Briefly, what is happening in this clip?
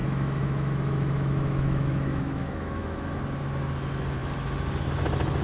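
Cabin noise of a light two-bladed helicopter in flight: the engine and rotor make a steady drone.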